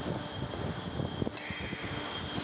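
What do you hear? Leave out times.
Steady high-pitched whine over continuous rumbling machine noise.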